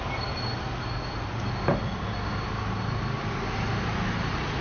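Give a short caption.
Steady street traffic noise from a town road: engines of passing vehicles, including three-wheeler auto-rickshaws, running without a break.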